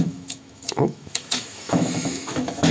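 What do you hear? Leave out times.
Small metal clicks and clinks of engine parts being handled and fitted by hand on a motorcycle engine's gearbox.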